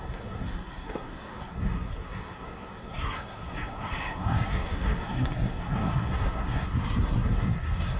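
Wind rumbling on the microphone, with faint distant voices calling out now and then. Near the end comes a single sharp smack of the baseball as the pitch arrives at the plate.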